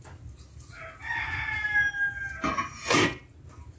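A rooster crowing once: a single call of about a second and a half that falls slightly in pitch, followed about three seconds in by a sharp knock.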